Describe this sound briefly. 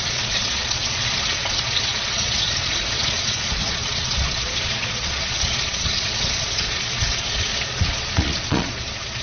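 Salt fish, onions and sweet peppers frying in a frying pan with a steady sizzle.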